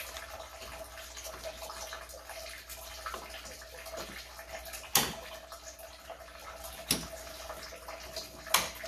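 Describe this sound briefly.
Sharp plastic clicks and knocks as the W210's front grille is unclipped with quarter-turn fasteners and lifted off, over a steady trickle of coolant draining from the radiator into a pan.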